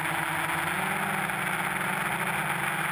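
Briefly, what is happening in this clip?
Quadcopter's electric motors and propellers buzzing steadily, heard close from a GoPro mounted on the craft, their pitch wavering a little as the throttle changes, over a constant rush of prop wash.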